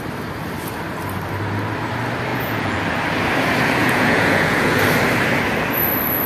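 Steady rush of distant road traffic that swells for a couple of seconds in the middle as a vehicle passes.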